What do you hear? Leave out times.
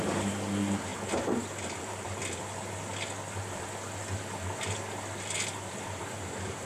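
Washing machine running a wash: the drum turning with water swishing and a steady low hum.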